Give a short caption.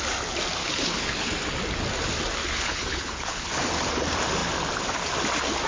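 Sea surf washing and splashing against jetty rocks, swelling and easing in surges, with wind buffeting the microphone.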